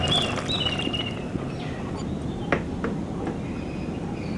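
Birds chirping, with short high chirps in the first second or so and faint thin whistled notes near the end. Two sharp taps come close together about midway.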